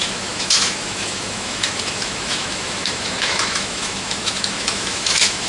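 Light rustles and small clicks of paper sliceform pieces being slotted and woven together by hand. The sharpest rustle comes about half a second in and another near the end, over a faint steady hiss.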